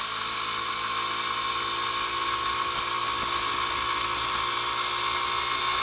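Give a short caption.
Lance Havana Classic 125 scooter's 125 cc four-stroke engine and belt drive running under way with a steady high whine. A lower engine note climbs gently in pitch and the sound slowly grows louder as the scooter speeds up, over road and wind noise.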